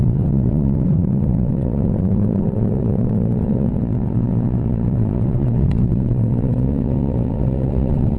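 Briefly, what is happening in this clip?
Porsche 911 Turbo (997) twin-turbo flat-six heard from inside the cabin while lapping a race track, with tyre and road rumble underneath. The engine note rises in pitch several times as the car accelerates.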